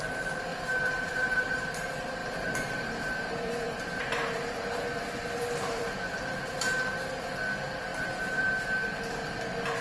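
HH-916F slow juicer running steadily with a constant high tone as its auger crushes almonds, with a few short sharp cracks along the way.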